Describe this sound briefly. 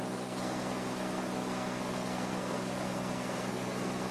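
Cabin noise of a small high-wing propeller plane in flight: the engine and propeller drone steadily with a few constant low hum tones over a rushing hiss, unchanging throughout.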